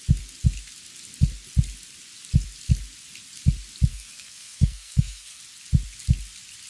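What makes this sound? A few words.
heartbeat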